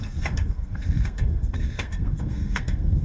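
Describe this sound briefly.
Tripod aircraft jack being worked by hand under the nose of the aircraft.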